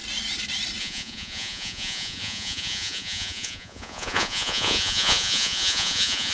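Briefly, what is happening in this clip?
Hand-cranked dynamo torch being wound fast, its gears making a quivering high whirr.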